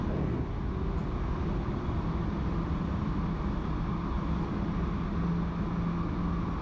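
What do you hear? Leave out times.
NS SGM Sprinter electric multiple unit running on the line, heard inside the driver's cab.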